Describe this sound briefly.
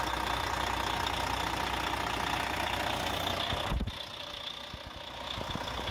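2005 Kenworth T800 6x6's heavy-duty diesel engine idling steadily after a cold start, heard close to the open engine bay.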